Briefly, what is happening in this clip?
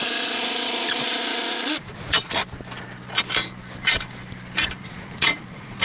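A tractor engine runs steadily.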